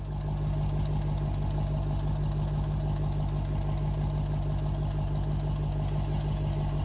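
Ford pickup's diesel engine idling steadily, heard close to the exhaust tip. It starts abruptly and holds an even, rhythmic idle.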